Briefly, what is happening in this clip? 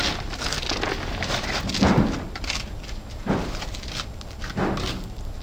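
Cut pieces of wooden lumber knocking and clattering as they are handled and stacked on a workbench, in irregular knocks.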